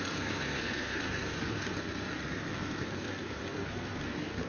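Fidget spinner spinning: a steady whirring hiss from its bearing, brightest over the first couple of seconds, then easing slightly.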